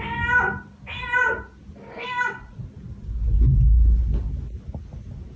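Scottish Straight cat meowing three times, about a second apart, then a low thump near the middle, and a fourth meow starting at the very end.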